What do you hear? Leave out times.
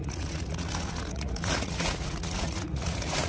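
Clear plastic bag crinkling and rustling as it is handled and pulled open, with irregular crackles throughout.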